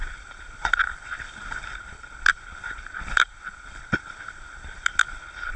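Mountain bike rattling over a rough dirt trail, with several sharp clacks of the frame and parts over a steady background hiss.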